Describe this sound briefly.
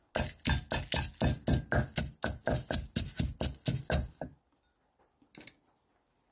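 Wooden pestle pounding dried red chilies in a clay mortar. Scattered knocks and scrapes come first.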